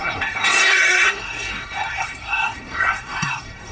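A single steady horn blast, held at one pitch for just under a second, near the start, over the voices of shouting spectators.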